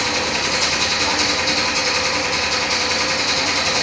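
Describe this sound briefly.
Thermocol plate-making machine running with a steady mechanical drone.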